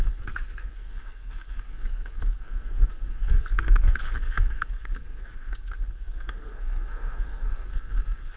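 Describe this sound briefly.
Mountain bike descending rocky singletrack: tyres and frame rattling and clicking over loose stones, with wind rumbling on the bike-mounted camera's microphone.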